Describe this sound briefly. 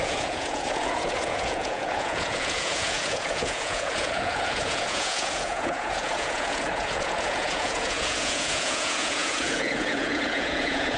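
Traxxas Rustler 4x4 electric RC truck driving over a dirt and leaf-covered trail, heard from a camera mounted on its roof: steady motor and drivetrain noise with wind rushing over the microphone and knocks from bumps.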